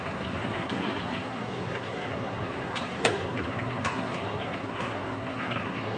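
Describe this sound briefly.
Shallots and garlic frying in deep oil, a steady sizzle, with a few clinks of a metal utensil against the pan.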